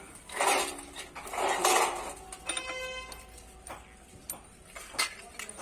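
Steel parts and tools of a truck differential clattering and scraping as they are handled in a metal pan and against the carrier housing: two louder rattles in the first two seconds, then scattered sharp clinks.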